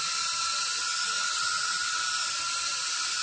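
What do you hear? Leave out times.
1S 75mm tiny whoop quadcopter's motors and ducted propellers whining steadily at a high pitch while it flies, the pitch wavering slightly with throttle.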